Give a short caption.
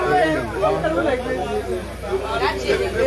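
Several people talking at once, their voices overlapping in a crowd's chatter, over a steady low hum.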